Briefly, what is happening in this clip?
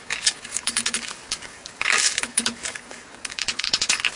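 Block of soft chalk being crushed and broken apart by gloved hands.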